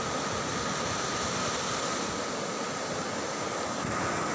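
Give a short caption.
Sea surf washing onto a sandy beach, a steady rushing wash, with wind on the microphone.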